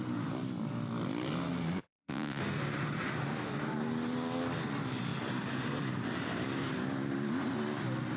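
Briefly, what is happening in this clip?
Off-road racing dirt bike engines revving up and down as they accelerate and shift.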